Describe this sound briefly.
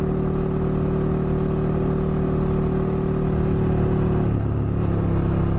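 KTM 1290 Super Duke GT's V-twin engine running as the motorcycle is ridden, heard from on the bike.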